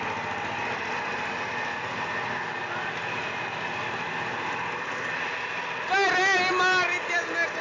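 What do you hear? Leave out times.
Small walk-behind double-drum vibratory roller running steadily, its engine and drum vibration making a continuous mechanical racket.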